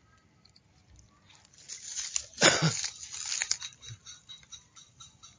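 Dry leaves and brush crackling and crunching as they are pushed through, starting about one and a half seconds in, loudest about a second later, then tapering off into scattered crackles.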